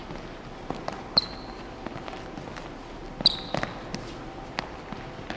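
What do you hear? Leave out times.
Sneakers squeaking and footfalls on a hardwood gym floor as a player sprints and side-shuffles.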